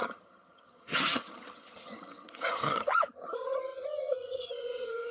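A wire-haired hunting dog gives a few short breathy huffs, then lifts into a yelp that settles into one long, steady howl. It is whining for attention, a sook.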